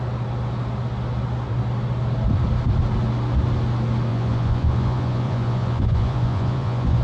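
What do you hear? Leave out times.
Old Sears high-velocity fan with aluminum blades and a shaded-pole motor running, giving a steady low hum and rush of air. Its airflow buffets the microphone in irregular low thumps.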